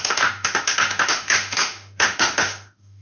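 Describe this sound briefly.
Metal spoon clinking, tapping and scraping against a glass mixing bowl and small cups as ingredients are spooned into flour.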